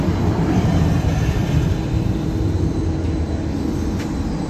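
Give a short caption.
A London tram arrives at the platform.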